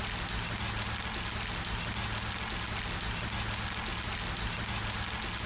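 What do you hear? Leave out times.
Steady rain falling, a dense patter of many individual drops over a continuous low rumble.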